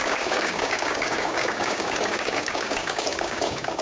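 An audience of several dozen people applauding steadily.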